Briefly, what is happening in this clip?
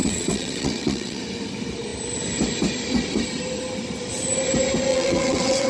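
Trenitalia regional double-deck train rolling slowly past, its wheels knocking over rail joints in repeated clusters of two to four clacks as each bogie passes.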